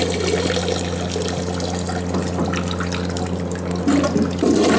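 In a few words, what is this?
toilet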